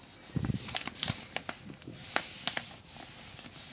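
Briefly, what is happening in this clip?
Pages of a paper textbook being turned and pressed flat.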